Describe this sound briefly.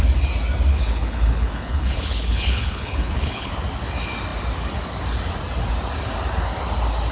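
Slow-moving freight train of autorack cars rolling past, a steady low rumble from the wheels on the rails, with brief faint high squeals now and then.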